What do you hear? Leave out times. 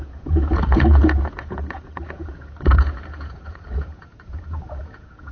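Water splashing and rushing against the hull of a small wooden sailing dinghy under way, with wind buffeting the microphone in irregular gusts.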